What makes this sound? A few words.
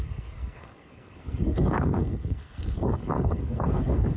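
footsteps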